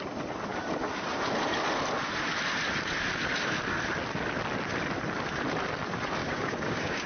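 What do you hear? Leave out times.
Wind buffeting an on-ride camera and the steel roller coaster train's wheels rumbling along the track, a steady loud rush of noise as the motorbike coaster runs through its course.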